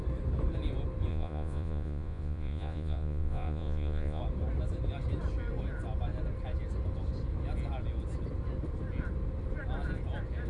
Wenhu Line, Taipei City - MRT inside
Zhongshan District, Taipei City, Taiwan, 9 November